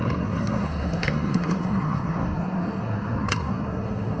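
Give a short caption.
Car engine idling: a steady low hum that slowly fades. A few sharp clicks come from the handling of a baitcasting reel.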